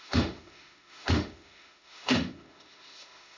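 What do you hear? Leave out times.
Hammer blows on a socket-and-extension drift, driving the bottom front wheel bearing out of a motorcycle hub.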